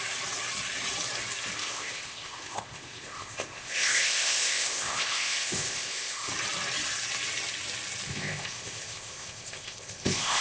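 Pork leg sizzling as it is seared in caramelized sugar and oil in a stainless steel pan, with tongs scraping and turning the meat. The sizzle swells suddenly about three and a half seconds in and again near the end.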